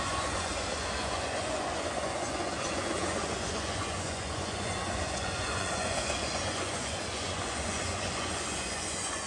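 Intermodal freight cars carrying highway trailers rolling past, with a steady rumble and clatter of steel wheels on the rails. The sound starts to fall off at the very end as the last car goes by.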